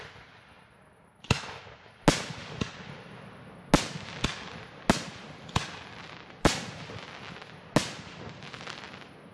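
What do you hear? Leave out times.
Aerial firework shells bursting.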